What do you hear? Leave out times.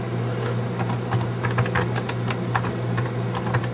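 Typing on the official Raspberry Pi 78-key US keyboard.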